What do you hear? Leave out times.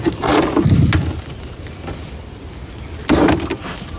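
Thin plastic sheet rubbed and flexed by hand against a wooden frame, giving a few short rustling, rubbing sounds.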